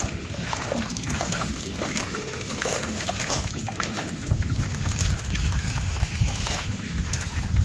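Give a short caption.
Hands sweeping and scooping through shallow muddy water against a mesh net, fishing by hand: a run of small splashes over a steady trickling.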